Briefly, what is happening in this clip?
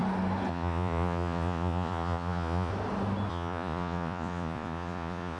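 Road traffic on a wide city street.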